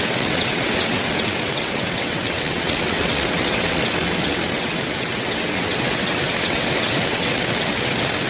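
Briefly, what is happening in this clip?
Steady outdoor ambience at a campsite clearing: an even hiss.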